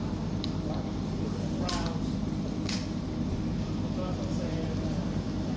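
A steady low mechanical hum, with faint voices in the background and two sharp clicks about a second apart near the middle.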